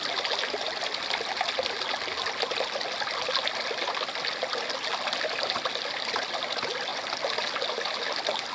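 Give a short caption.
Shallow stream trickling steadily, an even rush of flowing water.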